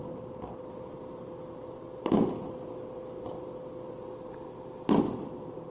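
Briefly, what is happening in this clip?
Aerial firework shells bursting overhead.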